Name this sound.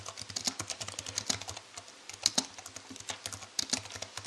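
keyboard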